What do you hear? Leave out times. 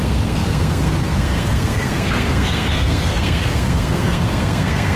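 Scattered faint bird calls over a steady low background rumble.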